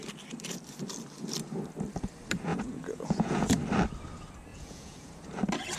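Fillet knife working along a bluefish's backbone and the fish being handled on a plastic cutting board: irregular scraping with clicks and soft knocks.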